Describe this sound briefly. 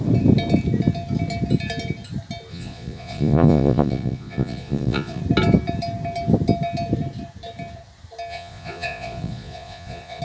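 Bells worn by grazing water buffalo, ringing and clanking on and off.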